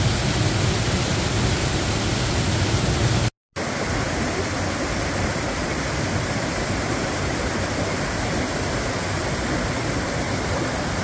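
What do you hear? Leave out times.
Double-drop waterfall rushing: a steady roar of falling water.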